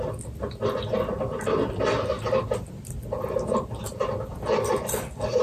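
Chewing and mouth sounds of someone eating, close to the microphone: irregular wet clicks and smacks.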